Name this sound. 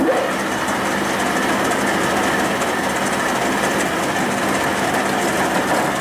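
lathe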